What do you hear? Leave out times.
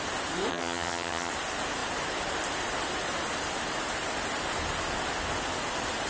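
Steady rain falling on leafy trees and broad banana leaves, an even hiss of drops that does not let up.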